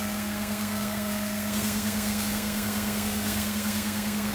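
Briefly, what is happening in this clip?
A steady mechanical hum, one unchanging low tone, with a few brief light clatters now and then as chickpeas and onions are dropped into the stone dizi pots.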